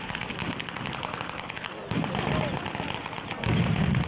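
Daytime sanseverese-style firework battery: a rapid, irregular rattle of firecracker bangs, many a second. Heavier booms come in about two seconds in and again near the end.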